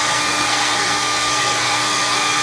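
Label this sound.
hair dryer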